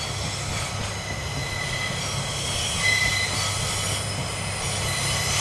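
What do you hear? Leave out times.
Diesel train running past, its engine giving a steady low drone that grows slowly louder.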